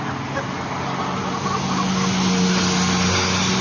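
Race convoy vehicles, team cars with bicycles on their roof racks, driving past on the road below; the engine hum grows louder to a peak around two and a half seconds in as one passes close, then eases.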